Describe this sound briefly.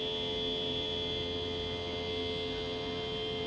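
Jet airliner's turbofan engine at takeoff thrust, heard inside the cabin beside it: a steady whine with a strong hum and high tones over a low runway rumble.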